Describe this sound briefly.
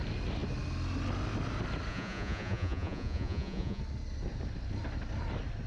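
BMW R1200GS boxer-twin engine running under load as the motorcycle climbs a loose dirt track, heard from a helmet-mounted camera.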